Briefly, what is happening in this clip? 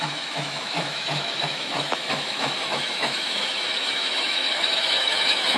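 Steam locomotive No. 592 approaching and passing close underneath.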